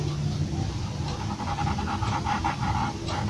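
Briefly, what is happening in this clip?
Graphite pencil scratching on drawing paper in quick, short shading strokes, a dense run of fine scratches.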